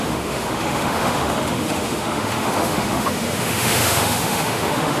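Race convoy vehicles passing close on a cobbled road: a team car's engine and tyres running over the cobbles, then a motorbike going past close about three and a half seconds in, with a brighter hiss as it passes.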